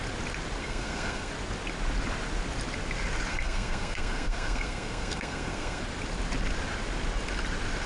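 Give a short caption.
Water lapping against a plastic floating dock and a jet ski's hull as a hand moves in the water.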